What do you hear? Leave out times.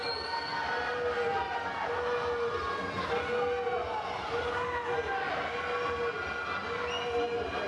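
Spectators cheering a freestyle swim race in an echoing indoor pool hall.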